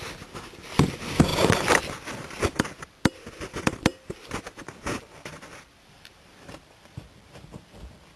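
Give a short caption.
Footsteps crunching through dry grass and brush.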